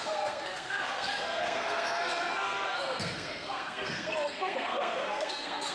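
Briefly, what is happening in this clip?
Basketball game in play in a gymnasium: the ball bouncing on the hardwood floor, short squeaks of sneakers, and indistinct voices of players and spectators.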